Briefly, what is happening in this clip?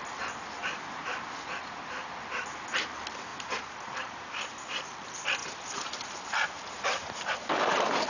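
A bulldog-type dog panting and scuffling about on dry leaves and grass: a run of short irregular clicks and rustles.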